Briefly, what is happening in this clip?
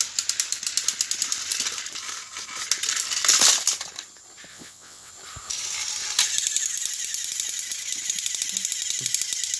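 Small electric motors of battery-powered Thomas & Friends toy engines running, the engines straining against each other on plastic track.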